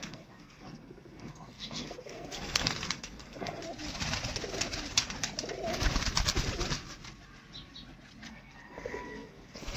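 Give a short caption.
Domestic pigeons cooing repeatedly in their loft, the low coos overlapping.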